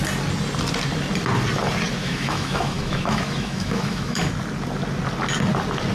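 Rice boiling hard in water in a stainless steel pot, a steady bubbling, while a steel spoon and slotted skimmer stir it and knock against the pot a few times. The loudest knock comes about one and a half seconds in, another near six seconds.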